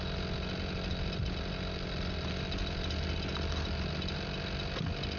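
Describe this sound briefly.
A gasoline two-stroke ECHO chainsaw cutting through pine logs. It runs at full throttle in several long stretches, and its pitch drops and climbs again between cuts. The chain is dulling and cutting slower.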